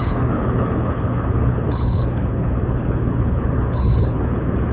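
MrCool 24K mini-split indoor unit beeping three times, about two seconds apart, each short high beep acknowledging a button press on its remote as the fan setting is changed. Under the beeps is the steady hum of its fan blowing.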